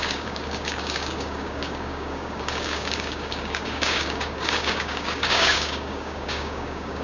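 Clear plastic packaging crinkling and rustling in irregular bursts as it is handled and pulled from a cardboard box, with a longer, louder rustle about five and a half seconds in.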